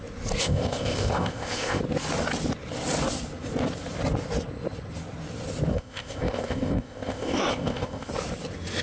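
Cardboard box of an LED light kit being handled: the lid folded shut and the box shifted by hand, giving a string of irregular scrapes, rustles and knocks.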